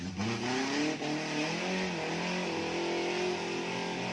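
Small off-road 4x4's engine revving hard under load as it climbs a muddy rutted slope, its pitch rising and falling with the throttle.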